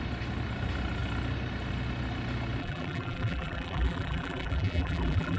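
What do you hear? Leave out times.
Heavy diesel engine idling steadily: a low, even drone that holds without revving, with a few faint clicks of work on the trailer.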